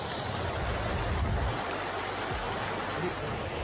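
Outdoor fountain's water splashing as a steady rushing hiss, with low rumbles on the microphone about a second in.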